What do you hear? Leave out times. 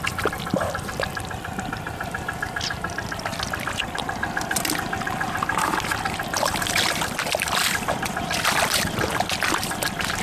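Wet mud squelching and shallow muddy water splashing and trickling as a person wades through a flooded paddy and digs in the mud by hand, with frequent sharp splats.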